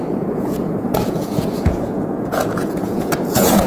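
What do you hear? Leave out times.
Cardboard blind box being handled and opened, with scattered taps and scrapes.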